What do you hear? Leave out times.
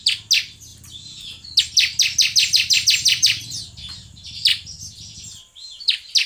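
Bar-winged prinia (ciblek) calls.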